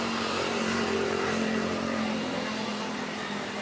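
A motor vehicle's engine passes close by, getting louder to a peak about halfway through and then fading.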